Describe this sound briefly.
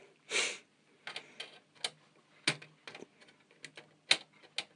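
Scattered sharp clicks and snaps of pliers gripping and pulling small white plastic push-in plugs out of a UPS's metal cover panel.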